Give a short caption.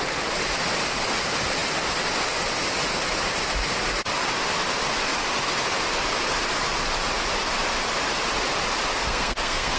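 Waterfall rushing, a steady dense wash of falling water with a few abrupt jumps in level and tone.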